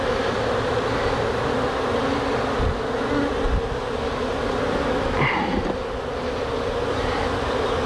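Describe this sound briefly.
Dense, steady buzzing of a large number of honey bees swarming around their exposed comb as the colony is disturbed during a cut-out.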